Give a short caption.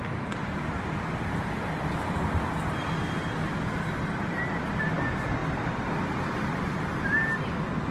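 Downtown street ambience: a steady low hum of traffic and city machinery, with someone whistling a tune in short, thin notes that step up and down in pitch on and off throughout. There are a couple of sharp clicks early on.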